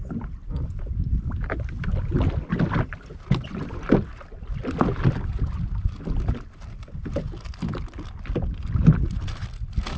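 Wind buffeting the microphone out on the water, a constant low rumble broken by irregular short knocks and splashes.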